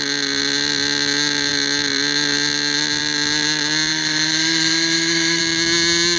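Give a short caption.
Small glow-plug engine of a radio-controlled model plane running steadily at low revs.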